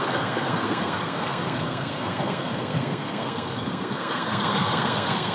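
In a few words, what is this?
waves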